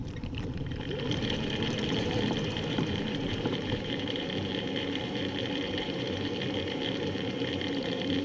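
Steady riding noise from a recumbent trike rolling along an asphalt bike path: tyre rumble and wind rushing over the mounted camera, with a faint steady whine.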